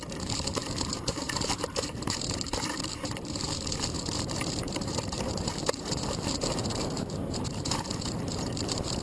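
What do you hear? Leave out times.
Hardtail mountain bike rolling fast down a dirt trail, heard through a handlebar-mounted camera: a continuous rumble of tyres on dirt with frequent knocks and rattles from the bike over bumps.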